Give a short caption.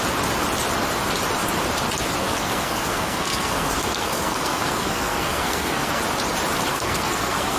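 Gentle, steady rain falling: an even hiss with scattered single drop ticks.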